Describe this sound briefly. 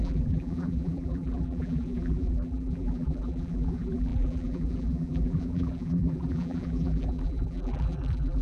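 Small outboard motor running steadily at trolling speed, a low rumble and hum, with wind noise on the microphone.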